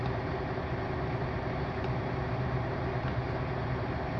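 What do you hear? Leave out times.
Mercedes-Benz Actros truck diesel engine idling steadily, heard from inside the cab. A few faint clicks, about three, from the dashboard buttons being pressed.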